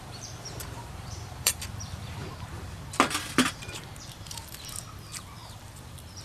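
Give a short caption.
Eating sounds: scattered smacks and sharp clicks from chewing and from pulling cooked food apart by hand.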